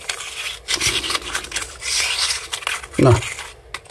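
Tailcap being screwed onto an anodized aluminium flashlight body: a soft, scratchy rasp of metal threads turning, with a few small clicks.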